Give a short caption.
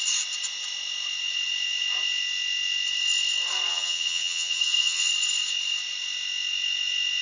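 A small DIY lathe built on a CNC rotary axis, its spindle running with a steady high whine while a cutting tool turns a brass rod.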